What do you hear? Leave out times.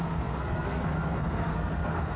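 Tokyo Metro 18000 series electric train running at speed, heard from inside the driver's cab.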